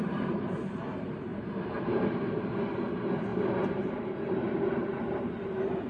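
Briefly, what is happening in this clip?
Twin-engine jet airliner flying over, its engines making a steady rushing noise with a humming drone.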